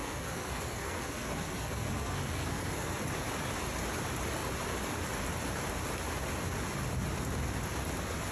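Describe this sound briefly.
Steady rain falling during a thunderstorm.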